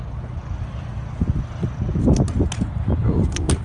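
BMX bike rolling on smooth concrete, with scattered sharp clicks and rattles from the bike in the second half, over a steady low rumble.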